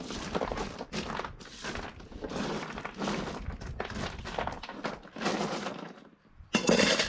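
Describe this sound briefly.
Small stones being scraped and picked off a spray-painted board and rattled into a metal can, with irregular clattering and knocks.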